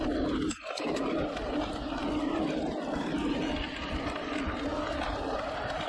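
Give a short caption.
Electric mountain bike ridden along dirt singletrack: wind buffeting the camera microphone and tyres rolling over dirt, under a steady hum.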